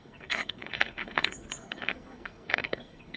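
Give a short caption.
A long-handled spoon stirring rehydrated freeze-dried chilli inside a foil meal pouch: irregular crinkles of the pouch and soft scrapes and clicks of the spoon.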